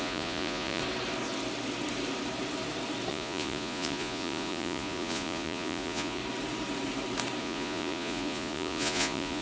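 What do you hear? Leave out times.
A solid-state Tesla coil running continuously at 4.5 MHz, its plasma flame giving a steady, faint hiss with a low hum.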